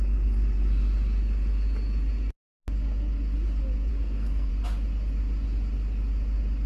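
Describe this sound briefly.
Steady low background rumble with a few faint clicks.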